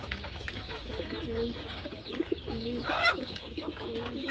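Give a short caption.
A flock of desi chickens clucking and calling.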